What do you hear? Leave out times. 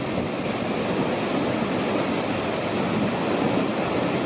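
Tall waterfall in heavy flow after a typhoon, crashing into its plunge pool: a steady, unbroken rush of water.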